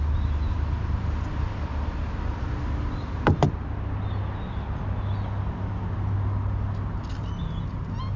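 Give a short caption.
Steady low rumble with handling noise from unhooking a bass.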